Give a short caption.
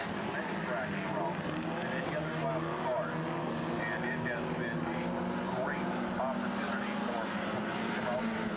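Several Hornet-class compact race cars running laps together, their small four-cylinder engines making a steady, overlapping drone.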